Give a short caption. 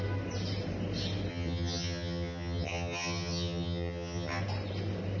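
Small birds chirping faintly.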